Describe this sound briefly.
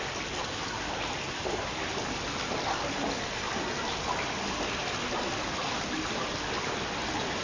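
Indoor fountain's water splashing into its basin: a steady hiss that holds an even level throughout.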